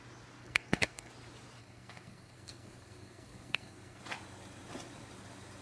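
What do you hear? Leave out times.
Lit wood-burning stove ticking and popping.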